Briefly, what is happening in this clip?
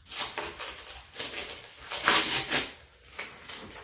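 Foam packing wrap being cut and peeled off a bike frame by hand.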